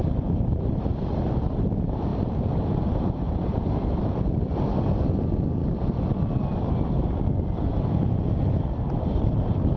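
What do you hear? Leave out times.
Wind rushing over the airframe of an Airfield Extreme Surfer 2400mm RC glider in flight, loud on the onboard camera's microphone.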